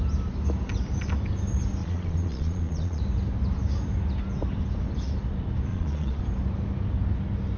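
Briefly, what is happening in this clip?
Outdoor ambience: a steady low hum under scattered short, high chirps of small birds, most frequent in the first part and thinning out later.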